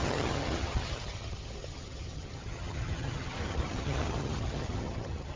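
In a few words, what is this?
wind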